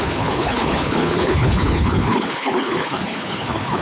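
Traxxas Slash 2WD RC truck running through loose sand, its electric motor and tyres heard over a low rumble that cuts out abruptly a little past halfway.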